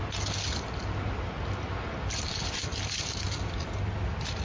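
A few short crunching scrapes on rock and gravel: a brief one about half a second in, a longer cluster in the middle and a short one near the end, over a steady low rumble.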